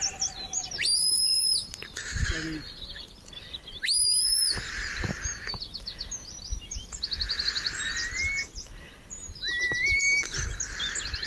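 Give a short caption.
Shepherd's whistle commands to a working sheepdog: a string of short, sharp rising whistles.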